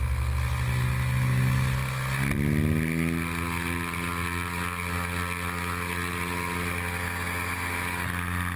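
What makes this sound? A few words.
paramotor engine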